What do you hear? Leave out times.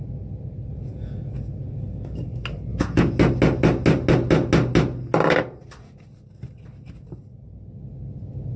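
Mallet tapping a stitch punch through leather for boot resoling.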